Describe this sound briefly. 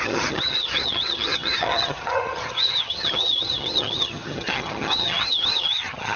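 Dogtrotter slat treadmill clattering quickly under a running bulldog, with the dog panting.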